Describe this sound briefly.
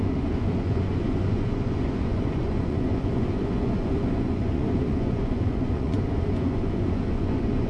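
Combine harvester running steadily while harvesting soybeans: a constant loud machinery drone with a faint steady whine.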